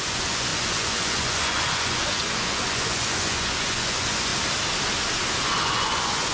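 Steady rushing of a 100-foot waterfall pouring into its pool. It cuts off abruptly just before the end.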